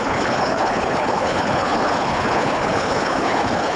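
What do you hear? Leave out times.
A Sky Cruiser 2400 FPV model plane's motor and propeller run steadily in cruising flight, with a faint high whine over loud, even wind rush, heard through the microphone of the camera mounted on the airframe.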